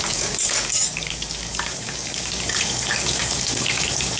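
Pot of dal bubbling as it comes up to the boil, a light crackle of small pops, busiest in the first second.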